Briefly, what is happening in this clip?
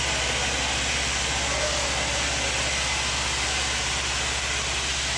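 Shotcrete sprayed from a hose nozzle onto steel reinforcing mesh: a steady rushing hiss over the low hum of the pumping machinery.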